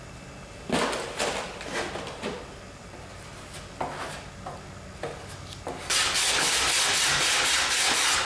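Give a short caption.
Plastic spreader scraping body filler across a sheet-metal panel in short, irregular strokes.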